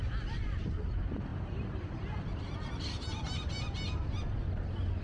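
Outdoor park ambience: a steady low rumble of wind on the microphone and distant traffic, with faint far-off voices. About halfway through, a bird gives a quick run of repeated high chirps lasting about a second and a half.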